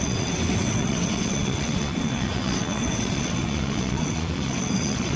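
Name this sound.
insects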